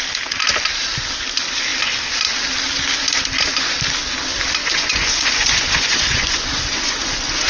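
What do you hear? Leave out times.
Mountain bike rolling fast along a dirt singletrack.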